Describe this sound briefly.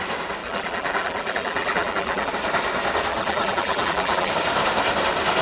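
A class 50 steam locomotive standing, hissing steadily with a couple of short clicks.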